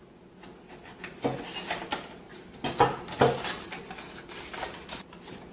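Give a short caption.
Parts of a graphics-card cooler being handled on a wooden table: scattered clicks, knocks and light clatter of the plastic-framed heatsink, fan and card.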